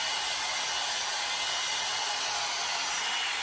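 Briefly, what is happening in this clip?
IKOTE hot-air dryer brush running steadily: an even rush of blown air with a faint high motor whine.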